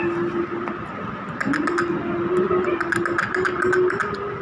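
A rose-ringed parakeet gives a brief meow-like call, followed by runs of sharp clicks: four in quick succession about one and a half seconds in, then a faster run of about eight a second near the end.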